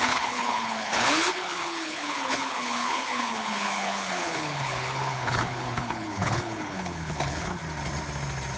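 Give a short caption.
Suter MMX 500's 576 cc fuel-injected two-stroke V4, breathing through four Akrapovic titanium expansion chambers, blipped again and again from idle, its pitch sweeping up and falling back with several sharp cracks on the revs.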